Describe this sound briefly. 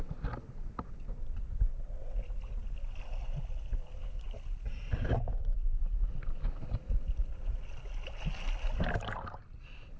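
Water splashing and gurgling with a heavy low rumble, heard through a waterproof camera housing as a swimmer moves along the river surface and dives under, with many sharp knocks and splashes.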